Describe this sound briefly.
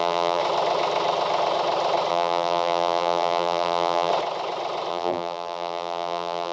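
Branson 2515 tractor's small diesel engine running steadily, holding the boom pole's load.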